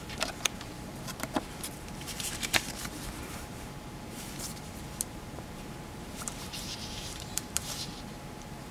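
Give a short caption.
Handling noise: scattered sharp clicks and taps of metal alligator clips and a paper card being moved and re-clipped onto a copper-tape spiral coil, over a faint steady hiss and hum.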